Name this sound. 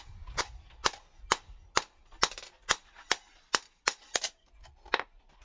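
hammer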